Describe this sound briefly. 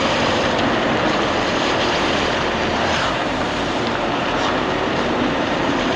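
Volvo FH540 truck's diesel engine running under light load while manoeuvring with a refrigerated trailer.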